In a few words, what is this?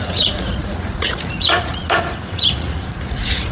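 motor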